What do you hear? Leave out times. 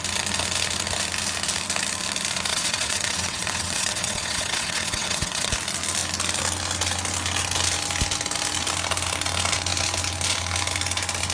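MIG welding arc on steel, crackling and hissing steadily without a break, with a steady low hum underneath.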